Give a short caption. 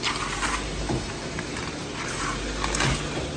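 A vehicle engine running steadily, with a few short clunks and scrapes over it.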